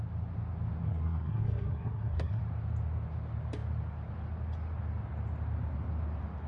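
Outdoor ambience in bare woods: a steady low rumble with a hiss over it, two sharp clicks about a second and a half apart, and a few faint high chirps.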